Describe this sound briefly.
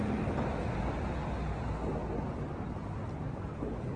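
City street traffic noise: a steady low rumble of passing vehicles and urban background, heard while walking.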